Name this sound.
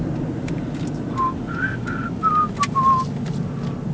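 whistling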